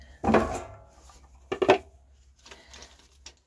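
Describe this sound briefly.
A spark plug being unscrewed from a Ford CVH engine's aluminium cylinder head with a socket wrench.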